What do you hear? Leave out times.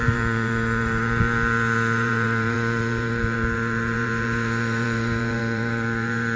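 Small two-stroke engine of a backpack motorized mist blower running at steady high speed, an even, unchanging whine.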